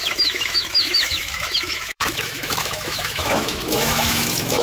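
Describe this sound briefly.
Chicks peeping in short, high, falling chirps while a knife scrapes scales off a fish in quick strokes.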